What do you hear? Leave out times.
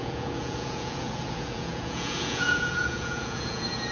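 R46 New York City subway train standing at the platform with a steady electrical hum.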